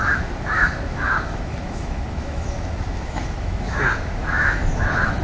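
A crow cawing in two runs of short, evenly spaced caws, the second run starting about four seconds in.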